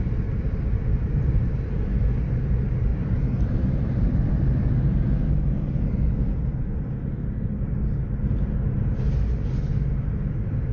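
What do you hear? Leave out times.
Steady low rumble of a car driving, heard inside the cabin: engine and road noise.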